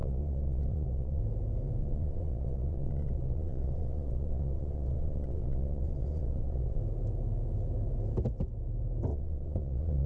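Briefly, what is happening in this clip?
Pickup truck driving over soft sand, heard from inside the cabin: a loud low engine and tyre rumble.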